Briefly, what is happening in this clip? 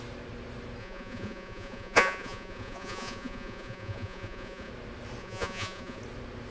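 Kitchen knife knocking on a cutting board while dicing tomatoes.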